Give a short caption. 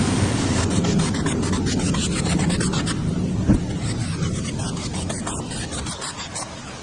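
Paintbrush bristles stroking a wood finish onto a wooden board, a steady soft rubbing and scratching.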